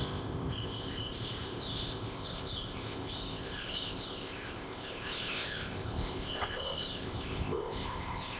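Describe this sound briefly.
Forest ambience: insects droning steadily at a high pitch.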